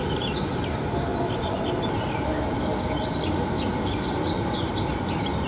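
European goldfinches twittering: many short, faint chirps scattered throughout, over a steady low background noise.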